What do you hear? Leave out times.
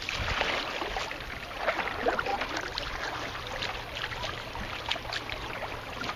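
Water splashing and sloshing as a kayaker paddles a sea kayak with his bare hands, scooping the water beside the hull in irregular strokes.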